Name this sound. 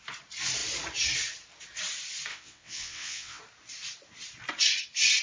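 flow prop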